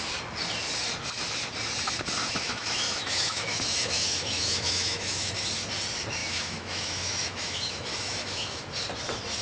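A steel drawknife blade being rubbed back and forth on a 1200-grit waterstone in repeated quick strokes. The flat back of the blade is being honed to remove the scratches left by the 800-grit stone.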